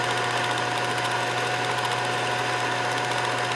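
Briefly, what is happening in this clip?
Film projector starting up and running.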